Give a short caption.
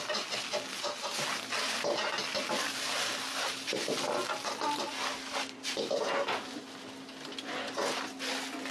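Beaten egg and vegetables frying in hot oil in a steel wok over a gas burner, with a metal ladle clanking and scraping against the wok.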